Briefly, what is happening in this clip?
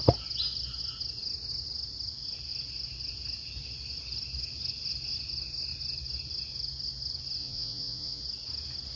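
Steady high-pitched drone of insects.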